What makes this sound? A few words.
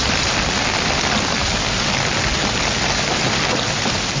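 rain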